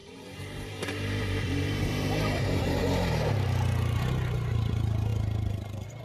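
A motor vehicle's engine running close by, its low hum growing louder to a peak about three and a half seconds in, then dying down.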